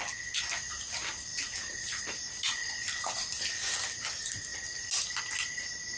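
Small clicks and smacks of people eating with their hands, with two sharper clicks at about two and a half and four and a half seconds in. Behind them, a steady insect chorus holds a thin, high note.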